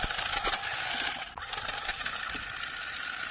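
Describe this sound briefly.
Small motor and plastic gears of a toy walking monkey running fast on 10 to 12 volts, far above its normal battery voltage, a loud rattling whir with the legs clattering. It stops and restarts abruptly several times.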